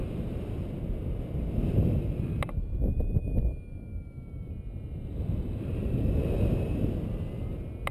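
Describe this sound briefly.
Wind buffeting the microphone of a paraglider pilot's camera in flight, a rumbling rush that swells and eases. Faint high whistling tones slide up and down over it, and there are a couple of sharp clicks.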